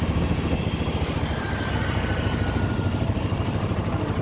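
Auto-rickshaw engine running steadily under way, a loud, rapidly pulsing low rumble heard from inside the open cab, mixed with road and traffic noise.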